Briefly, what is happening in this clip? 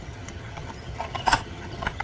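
Small knife blade scraping soil off the stem of a freshly picked bolete mushroom.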